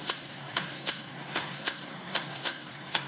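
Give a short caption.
MG transfer taping machine with automatic feeder running, taping sheets as they feed through.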